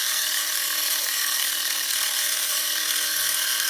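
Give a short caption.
Mini-mill spindle running with an end mill taking light cuts around the rim of a brass gear blank in a dividing head: a steady mechanical whine with a tone that slowly falls.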